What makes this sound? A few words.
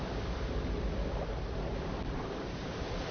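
wind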